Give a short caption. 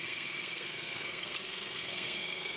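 Electric juice blender motor running steadily with an even, continuous hum.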